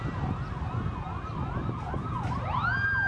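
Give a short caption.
Several police and motorcade escort sirens sounding together over street traffic.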